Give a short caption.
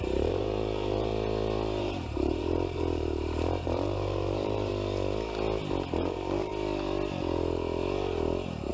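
Dirt bike engine revving up and down again and again as it works along a rutted dirt trail.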